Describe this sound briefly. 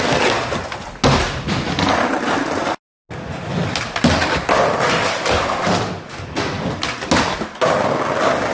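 Skateboard wheels rolling on a hard floor, with many sharp clacks and thuds of the board popping, hitting obstacles and landing.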